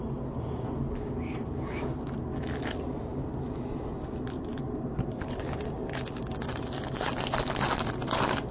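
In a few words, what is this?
card pack wrapper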